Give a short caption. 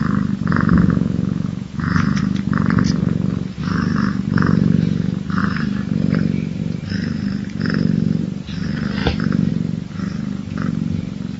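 A Sphynx mother cat and her nursing kitten purring up close, a steady purr that swells and fades with each breath.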